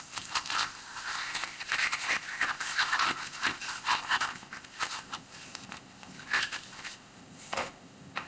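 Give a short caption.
Cardboard backing and clear plastic blister of a toy car package being torn open and crinkled by hand, with sharp snaps and crackles.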